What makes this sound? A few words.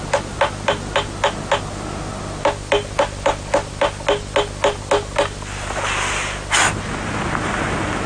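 hammer and chisel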